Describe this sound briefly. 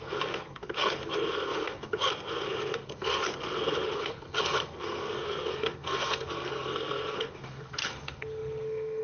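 Landline telephone heard through the handset.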